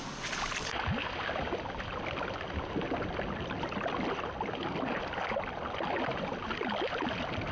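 Shallow surf washing over sand at the water's edge, bubbling and fizzing with many small pops and gurgles as the foam drains back.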